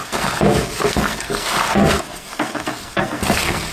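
Plastic-gloved hands squishing and turning chicken shawarma filling coated in mayonnaise in a steel bowl: wet squelching in irregular strokes.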